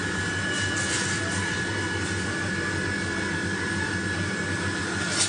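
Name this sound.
hum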